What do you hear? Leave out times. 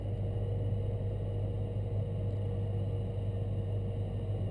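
Cat Challenger MT765C tractor engine running, heard from inside the cab while the grain cart unloads.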